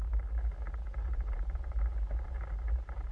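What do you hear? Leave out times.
Steady low underwater rumble of water moving against a camera housing as the diver swims, with a fainter hiss above it.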